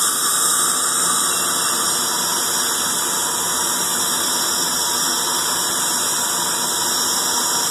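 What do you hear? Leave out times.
Dental suction tip drawing air in the patient's mouth with a steady hiss and faint whine, unchanging throughout.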